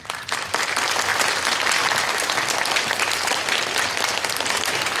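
Audience applauding, starting abruptly and building to full strength within about a second.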